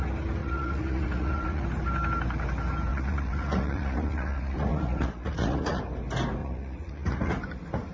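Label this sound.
dump truck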